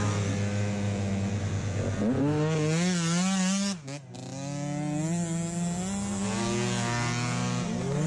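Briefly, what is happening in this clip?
Several tuned 50 cc two-stroke scooter engines racing, revving high. Their overlapping notes rise and fall in pitch as they accelerate and ease off.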